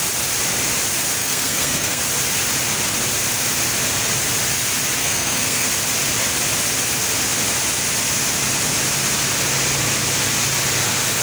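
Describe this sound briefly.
Rice mill machinery running: a steady, even noise of milling machines and a paddy separator, with a low hum underneath.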